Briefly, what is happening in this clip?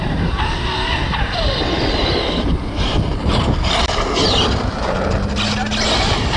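Wind buffeting the microphone, over the whine of a Traxxas X-Maxx electric RC truck's motor rising and falling in pitch as it drives.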